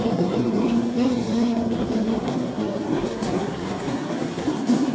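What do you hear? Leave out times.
Inside a moving trolleybus.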